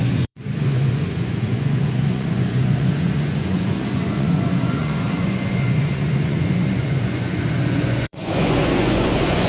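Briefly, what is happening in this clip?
Steady low hum of motor traffic.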